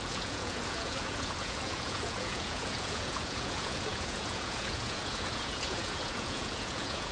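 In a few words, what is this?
water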